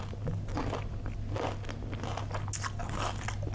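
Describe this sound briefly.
Close-miked chewing of a mouthful of pork belly tossed with lemongrass and kumquat: repeated crunching and wet mouth sounds at an irregular pace.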